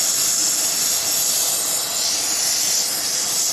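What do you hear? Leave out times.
Gas torch flame hissing steadily while it heats a dented two-stroke expansion chamber that is pressurised with air to about 60 PSI, so the dent pushes out.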